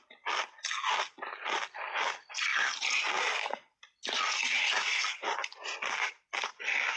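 Shaved ice dusted with matcha and milk powder crunched and chewed in big mouthfuls: a quick run of sharp crunches with two longer stretches of grinding crunch.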